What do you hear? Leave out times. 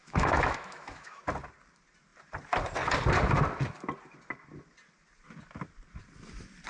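Rough-sawn wooden boards knocking and clattering against one another as they are pulled off a stacked pile and gathered into an armful: a long run of sharp wooden knocks in irregular clusters.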